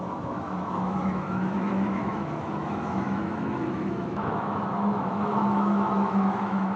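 Electric go-karts running round a track, a steady motor whine mixed with tyre noise, which jumps louder and closer about four and a half seconds in.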